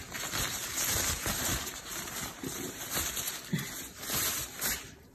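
Crinkled teal wrapping rustling and crumpling as a hand lifts and bunches it, in irregular bursts.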